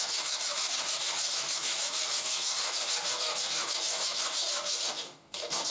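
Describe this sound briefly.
Coarse 40-grit sandpaper on a hand sanding block scraping over cured body filler on a steel panel, in quick back-and-forth strokes.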